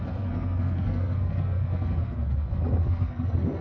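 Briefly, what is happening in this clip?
1984 International 1754 dump truck's engine running as the truck drives a loop on gravel, pulling away and coming back.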